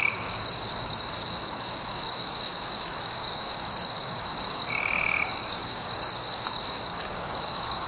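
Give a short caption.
Insects trilling in a steady, high-pitched chorus, broken only by brief gaps.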